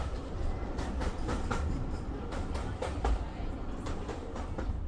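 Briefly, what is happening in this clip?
Train wheels running on the track, a steady low rumble with repeated sharp clicks over the rail joints, heard from inside a wooden heritage railway coach.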